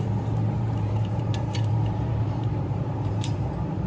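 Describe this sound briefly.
Steady low machine hum, with a few sharp metallic clicks as a welding cable clamp is handled and clipped onto the steel gear's teeth.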